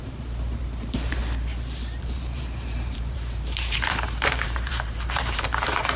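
Paper stickers and planner pages being handled: a single light tap about a second in, then soft paper rustling and crinkling over the last few seconds.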